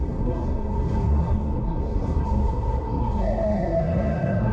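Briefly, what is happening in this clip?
Singapore MRT train running along the track, heard from inside the carriage: a steady low rumble with a constant high whine.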